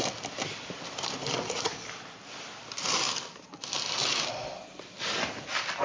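Handling noise: plastic crinkling and rustling with small clicks and knocks as dead fish are moved about in a plastic tub, in uneven bursts.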